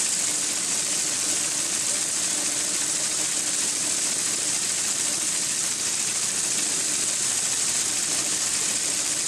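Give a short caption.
Gas-fired Accucraft AC-12 Gauge 1 live-steam locomotive under steam and running its valve gear on a test stand: a steady hiss of steam and mechanical running noise.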